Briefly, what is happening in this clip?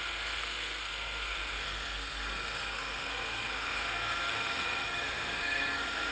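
1974 Cushman Trackster's engine running steadily while the tracked machine floats and drives through marsh water.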